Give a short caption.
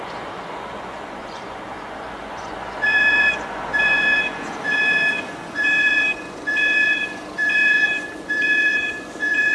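Level crossing audible warning alarm beeping.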